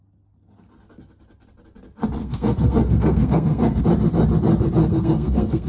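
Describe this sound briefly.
Plasterboard (gyprock) saw cutting through a plasterboard wall with quick back-and-forth strokes.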